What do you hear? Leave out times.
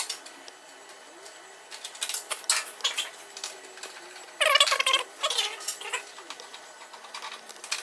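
Hand work on a motorcycle: scattered clicks, clinks and rattles of small parts and tools being handled.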